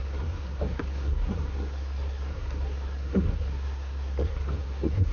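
Steady low wind rumble on the microphone, with small irregular slaps of water against the hull of a Hobie Outback plastic kayak.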